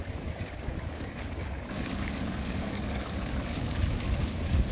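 Wind buffeting the microphone: a steady low rumble with a fainter hiss over it, and a few low thumps near the end.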